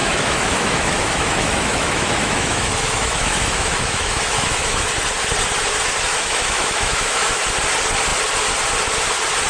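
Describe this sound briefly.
High-speed film slitting and rewinding machine running, its rolls of plastic film spinning with a steady, even rushing whir.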